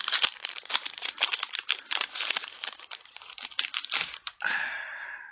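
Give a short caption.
Foil booster pack of Pokémon cards being crinkled and torn open.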